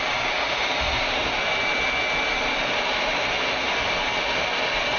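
Electric heat gun blowing steadily with a faint high whine, warming a shoe heel to reactivate dried contact cement. It switches off with a click at the very end.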